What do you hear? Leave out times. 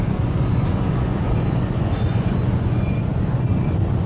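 Street traffic of scooters and motorbikes heard from a slowly moving motorbike: a steady low rumble with no sudden events.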